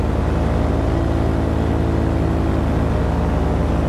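Paramotor engine and propeller running steadily in flight, holding an even pitch with no change in throttle.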